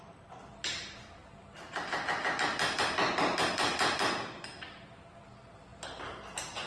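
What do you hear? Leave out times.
Knocking while boards are fixed down on a CNC router's bed: a few single knocks.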